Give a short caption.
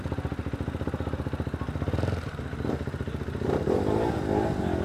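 KTM Duke's single-cylinder engine idling as the bike rolls slowly.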